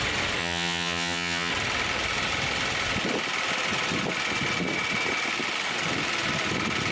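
2020 Genesis G90's 3.3-litre twin-turbo V6 idling steadily, heard close up in the open engine bay.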